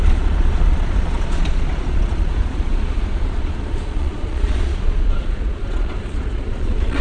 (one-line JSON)
{"title": "Saint-Gilles, Belgium - Frozen Food", "date": "2012-12-17 14:40:00", "description": "Frozen Food Trade in Belgradostreet\nBinaural Recording", "latitude": "50.83", "longitude": "4.33", "altitude": "23", "timezone": "Europe/Brussels"}